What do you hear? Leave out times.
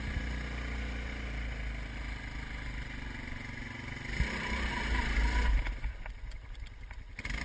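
Utility ATV engine running as the quad is ridden, its note rising and falling with the throttle.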